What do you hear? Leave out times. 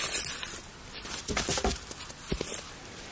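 Footsteps crunching on snow and dry brush.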